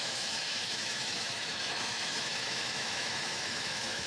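Water poured into dark caramelized sugar in a hot saucepan, setting off a loud, steady hiss and sizzle as the caramel boils up and steams. The hiss starts suddenly and eases only slightly.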